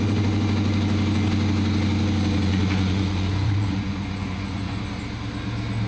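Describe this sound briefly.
Ford Mustang GT's V8 engine idling steadily.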